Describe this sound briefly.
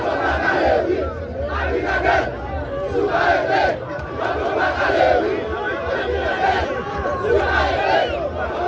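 Large crowd shouting and cheering, many voices at once, loud and without a break.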